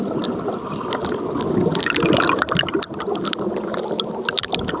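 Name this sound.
rapids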